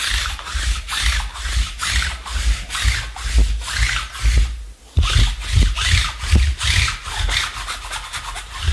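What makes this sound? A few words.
roller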